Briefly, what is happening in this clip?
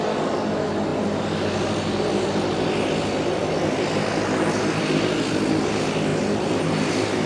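Airplane engine droning steadily.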